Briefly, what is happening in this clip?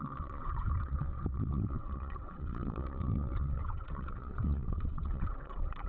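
Muffled underwater sound of moving sea water heard through a submerged camera: a continuous low rumble that swells and fades irregularly, under a steady high hum.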